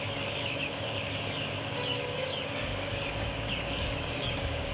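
A large flock of young broiler chickens peeping constantly, many short high chirps overlapping, over a steady hum. A low rumble joins about three seconds in.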